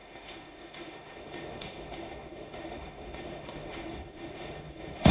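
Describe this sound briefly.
Handwheel of a manual force test stand being cranked slowly, a faint steady mechanical sound as it pulls 100 lb monofilament fishing line tight.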